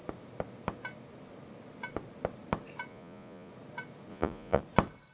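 Water dripping from a kitchen faucet into the sink, a pitched plink about once a second, mixed with sharp knocks on a door in pairs. The loudest three knocks come in quick succession near the end.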